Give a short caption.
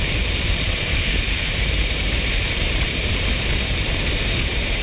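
Steady wind rush on a helmet-mounted GoPro microphone from a Kawasaki Versys 650 motorcycle riding at road speed, a deep rumbling hiss with no break or change, drowning out the engine.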